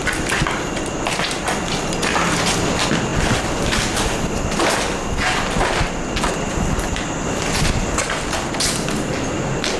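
Footsteps on concrete stairs and a gritty concrete floor: irregular scuffing steps, about one or two a second, with some scraping.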